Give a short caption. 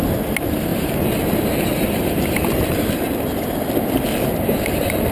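Downhill mountain bike ridden fast over rough dirt, heard close up.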